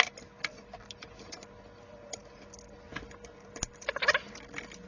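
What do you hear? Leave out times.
Metal clinks and clicks of tools and the metal bar clamp as the clamp holding a small CRT is unscrewed and taken off. The clinks come irregularly.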